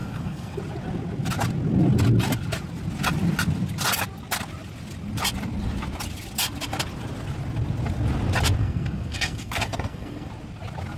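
Metal pans, bowls and dishes clinking and clattering as they are handled at a kitchen sink: a run of sharp knocks over a steady low rumble.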